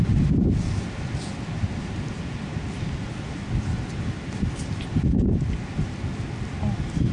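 Wind buffeting the microphone in a few low gusts over a steady outdoor rush, the strongest about five and a half seconds in, with faint rustling and ticks.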